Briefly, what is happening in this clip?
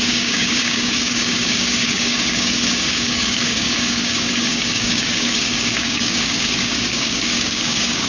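Breaded seafood deep-frying in a pot of hot oil: a steady, even sizzle of bubbling oil, with a low steady hum underneath.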